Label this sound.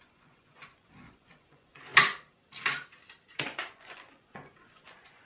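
computer case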